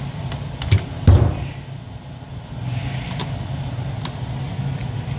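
A few sharp knocks from hard plastic and metal laptop parts and a screwdriver being handled during reassembly. A smaller one comes about half a second in and the loudest half a second later, followed by a few faint ticks.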